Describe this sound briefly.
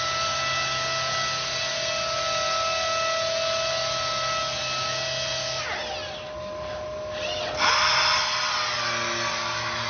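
Random orbital sander on a robotic arm sanding a raised-panel door.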